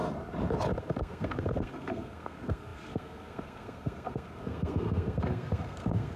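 Handling noise from a handheld phone camera: irregular soft knocks, thumps and rubbing, over a faint steady hum.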